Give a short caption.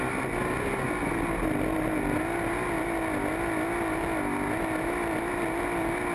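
Sprint car's V8 engine running hard at speed on a dirt oval, heard on board the car, its pitch wavering slightly up and down.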